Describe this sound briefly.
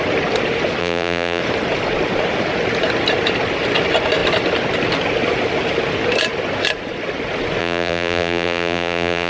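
Small titanium camping gear, a folding stove, gas canister, mug and spork, clinking and knocking now and then as it is packed into the titanium mug and the lid is fitted, over a steady rushing background.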